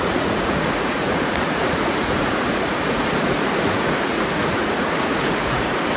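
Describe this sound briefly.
A river running over a gravel and stone bed: a steady, even rush of water.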